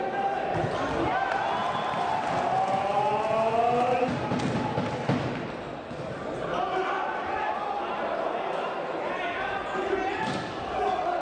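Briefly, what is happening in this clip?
Indoor volleyball rally: the ball is struck hard by hand several times, sharp smacks echoing in a sports hall, over continuous voices from players and crowd.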